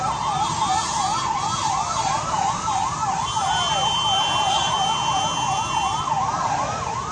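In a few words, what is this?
siren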